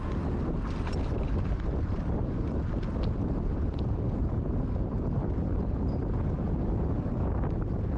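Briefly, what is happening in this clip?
Steady wind noise rushing over the microphone of a bicycle-riding camera, with no break in it.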